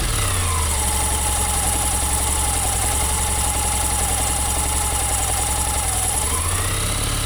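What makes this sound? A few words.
motorcycle engine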